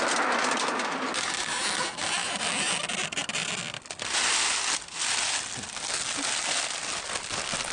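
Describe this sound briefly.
Window tint film being peeled off the glass and crumpled by hand.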